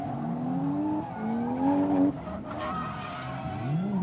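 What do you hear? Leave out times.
Drift car engines revving hard with tyre squeal.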